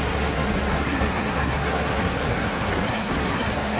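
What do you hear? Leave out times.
Fire engine's diesel engine idling steadily close by, a constant low hum with no changes.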